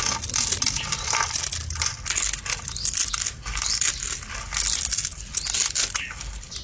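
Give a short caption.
Water poured into a hot pan of frying onion, tomato and carrot, sizzling briefly. Later a dry block of instant noodles is crushed and broken apart by hand over a metal tray, a long run of crisp crackling and crunching.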